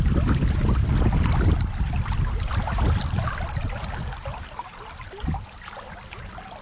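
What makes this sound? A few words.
river water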